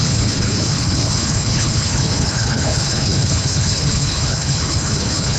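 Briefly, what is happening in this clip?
Steady outdoor ambience: an even, high insect drone with a low rumble underneath.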